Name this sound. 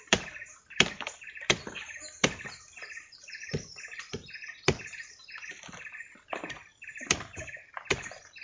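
chopping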